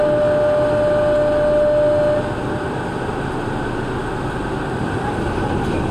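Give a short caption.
Santiago Metro NS-2004 train running through a tunnel, heard from inside the driver's cab.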